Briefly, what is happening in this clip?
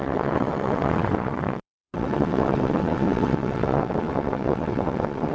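Wind buffeting the microphone and water rushing past a motorboat under way, with the boat's motor running underneath.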